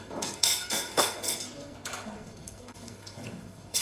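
Metal serving tongs and utensils clinking against plates and trays, a few sharp clinks in the first second and a half, over background voices.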